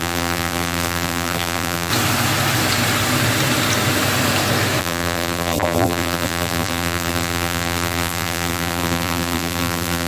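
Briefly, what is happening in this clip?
Potato strips frying in vegetable oil in a skillet, a steady sizzle, with the low hum of the range hood fan beneath.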